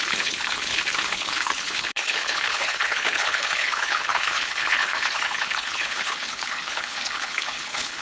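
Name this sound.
frying food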